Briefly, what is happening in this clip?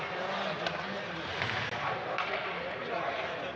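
Ice hockey rink.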